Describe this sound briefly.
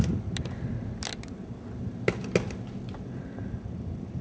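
Compressed-air paintball markers firing in short, irregular volleys of sharp pops.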